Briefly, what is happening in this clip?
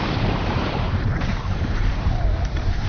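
Wind buffeting the microphone of a skier's wide-angle camera during a descent, with skis scraping over firm, hard-packed snow in the turns.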